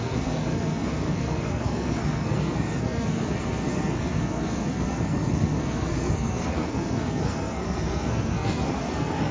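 Three-car Kintetsu electric train creeping slowly into the platform to couple onto a standing two-car set: a steady rumble of wheels and running gear, with a thin steady high tone throughout.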